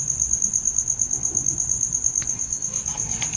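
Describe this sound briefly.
A steady, unbroken high-pitched whine or trill.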